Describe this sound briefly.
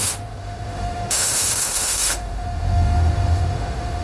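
MIG welder laying short tack welds on a car body's sill.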